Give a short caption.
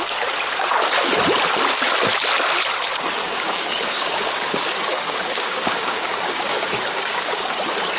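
Shallow stream running over rocks: a faint, steady trickle of water.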